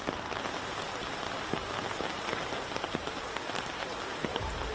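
Heavy rain falling steadily, a dense hiss with many small sharp drop impacts.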